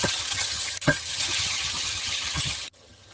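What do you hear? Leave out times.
Oil sizzling in a frying pan as whole spices and vegetables fry, with scattered sharp clicks. The sizzle breaks off and resumes at several cuts, louder in some stretches and quieter in others.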